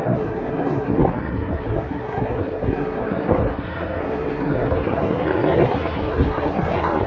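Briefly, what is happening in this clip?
Light helicopter flying overhead, its rotor blades chopping steadily with a rapid, even beat.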